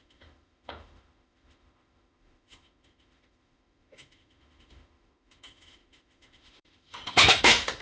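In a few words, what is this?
impact wrench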